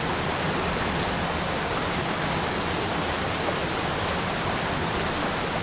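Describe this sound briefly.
Mountain waterfall pouring over rocks: a steady, unbroken rush of falling water.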